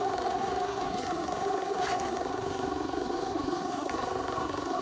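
Air compressor running with a steady hum of several constant pitches, with a single light tap about two seconds in.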